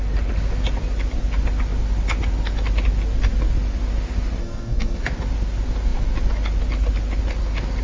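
Typing on a computer keyboard: irregular key clicks as a sentence is typed, over a steady low hum.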